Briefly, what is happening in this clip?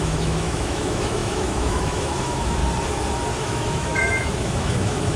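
Wahoo direct-drive smart trainer and bike drivetrain whirring steadily as the rider pedals hard against about 320 W of resistance in a ramp test.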